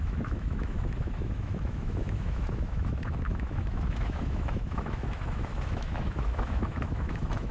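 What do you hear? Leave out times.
Wind buffeting the microphone on a mountain-bike descent, over the steady rattle and crunch of tyres on a dirt trail.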